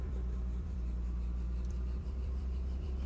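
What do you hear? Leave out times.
Helicopter running.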